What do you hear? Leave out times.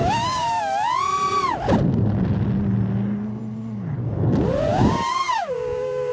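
FPV freestyle drone's brushless motors and propellers whining, the pitch rising and falling with the throttle.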